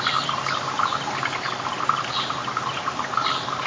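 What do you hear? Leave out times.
Birds chirping briefly and often over a steady background noise.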